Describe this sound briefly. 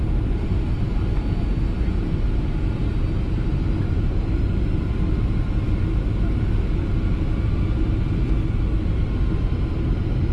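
Steady loud rumble of a Boeing 757-300 airliner's cabin noise, engines and airflow, heard from a window seat while descending on approach.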